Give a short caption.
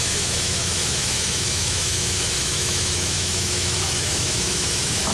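Machinery running steadily aboard a boat: an even hiss with a low hum and a steady mid-pitched tone underneath.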